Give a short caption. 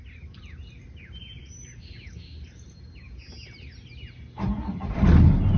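Small birds chirping in quick downward notes over a faint low rumble.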